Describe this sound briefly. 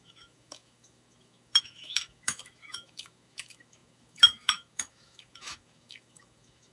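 A metal fork clinking and tapping against a plate in a string of sharp, irregular clicks.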